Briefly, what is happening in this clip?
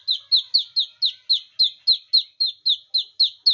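Caged kinoi leafbird singing hard: long rapid trills of even, evenly spaced notes, broken by loud sharp notes and a few short slurred whistles.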